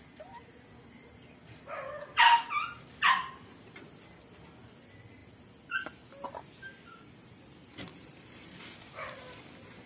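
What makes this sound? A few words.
chicken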